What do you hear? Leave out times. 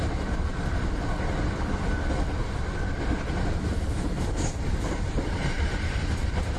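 Hankyu electric train running steadily along the line, heard from inside the leading car: a continuous low rumble of wheels on rail with a faint steady high tone.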